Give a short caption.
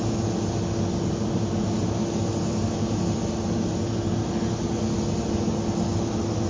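Steady loud mechanical drone with a constant low hum, from the spray-finishing equipment and booth ventilation while a spray gun coats wooden cabinets.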